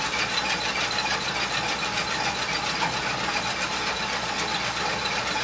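1967 Kenner Jet Action Easy Wash toy dishwasher running at full speed on faucet water pressure. Its plastic dish rack, loaded with plates and cups, spins with a steady fast clatter while water sprays from its jets and runs into the sink.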